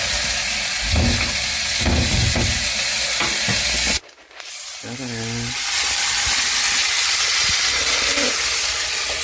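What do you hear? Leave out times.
Slices of meat sizzling as they fry in a nonstick frying pan.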